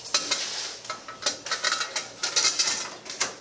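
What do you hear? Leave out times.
Quarters clattering as a washer's metal coin box is emptied into a bucket: scattered clinks and rattles.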